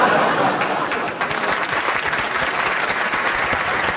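Studio audience applauding: many hands clapping at a steady, full level after a quick swell just before.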